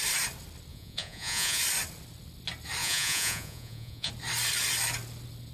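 Hand file pushed along the steel edge of a taping knife clamped in a vise: four filing strokes about a second and a half apart, each starting with a sharp click, squaring and flattening the edge for use as a card scraper.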